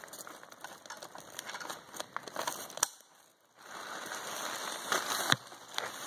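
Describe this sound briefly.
Rustling and crinkling of an inflatable's nylon fabric as it is pulled out and handled, with scattered knocks and clicks.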